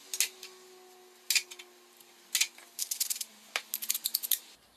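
Wooden pepper mill twisted by hand to grind pepper, a few separate clicks followed by a quick run of ratcheting clicks about three seconds in.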